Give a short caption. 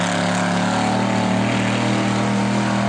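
Engine of a Cadillac Escalade-bodied mega truck under hard throttle.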